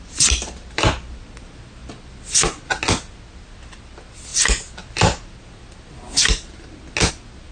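Football trading cards being flipped through one at a time, each card slid off the stack and tucked behind it with a pair of short, sharp card-on-card swipes. This repeats about every two seconds, five times.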